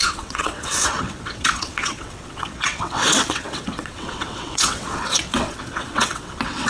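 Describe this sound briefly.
Close-up chewing and biting of a large sauce-glazed braised meatball: short mouth clicks and smacks at irregular intervals.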